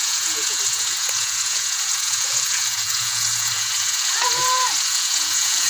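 Onion-and-masala gravy sizzling and bubbling steadily in a steel frying pan as whole boiled potatoes are lowered in with a slotted steel spoon, with a few light clicks. A brief high-pitched call sounds about four and a half seconds in.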